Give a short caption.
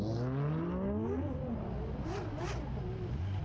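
Drift car's engine heard from on board, revving hard with its pitch climbing and dropping again and again as the throttle is worked through the slides.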